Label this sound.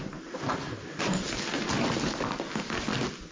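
footsteps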